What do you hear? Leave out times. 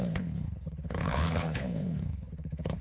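KTM Duke 390's single-cylinder engine through a Mivv slip-on exhaust, revved in about a dozen quick throttle blips that each rise and drop back to idle.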